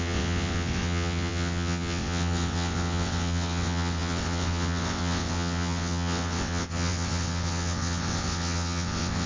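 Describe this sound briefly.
Rolls-Royce Merlin 25 V12 aero engine running steadily on a test stand, its short open exhaust stubs giving a loud, even, rapid firing pulse with a deep, heavy tone.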